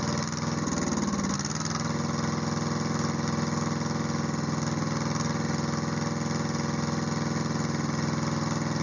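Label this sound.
diesel engine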